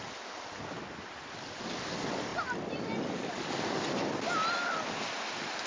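Small waves washing onto a shingle beach, a steady hiss, with wind buffeting the microphone. A few faint distant voices call out in the middle and near the end.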